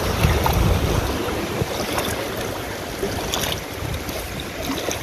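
Wind buffeting the microphone over the rush of river water, the rumble strongest in the first second. Scattered light clicks and rustling come from jacket and gear handling.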